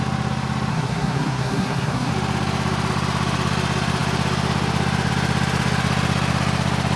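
Kawasaki FH661V V-twin engine on a Cub Cadet RZT 50 zero-turn mower running steadily at an even speed. Freshly fitted with new spark plugs, air filter and fuel filter, it sounds normal, the same as before the service.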